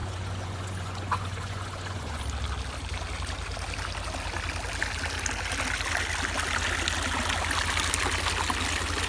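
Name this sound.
stream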